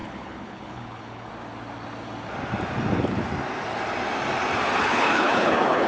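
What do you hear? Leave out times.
Cars driving on a town street: steady engine and road noise.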